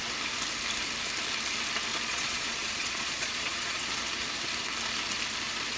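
Chicken frying in a pan, a steady sizzle with no breaks.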